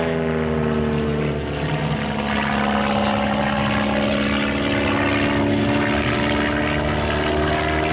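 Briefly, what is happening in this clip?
Piston engine and propeller of a One Design aerobatic monoplane in flight, manoeuvring overhead.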